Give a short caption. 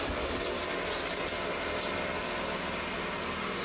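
Yeedi Vac Max robot vacuum running on its low power setting across a hardwood floor: a steady, fairly quiet motor hum with a few light ticks.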